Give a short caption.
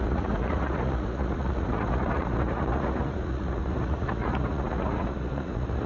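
Wind rushing over the microphone on a Bajaj Pulsar 220F ridden at road speed, with its single-cylinder engine running underneath.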